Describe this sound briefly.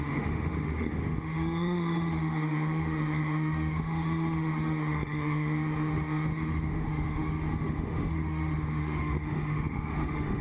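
Small quadcopter's electric motors and propellers heard through its onboard camera.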